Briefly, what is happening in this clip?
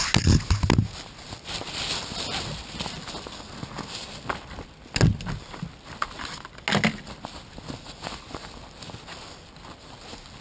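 Handling knocks as a camera is set down.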